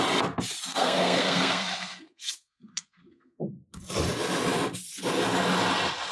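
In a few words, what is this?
kinetic sand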